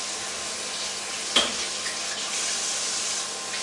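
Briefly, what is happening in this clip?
Inverter microwave oven running, a steady fan whir with a faint hum.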